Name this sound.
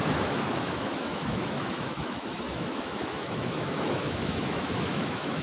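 sea waves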